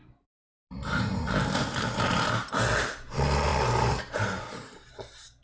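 A person making a loud, rasping, snore-like noise with the voice, starting about half a second in and lasting several seconds, deepest and loudest near the middle.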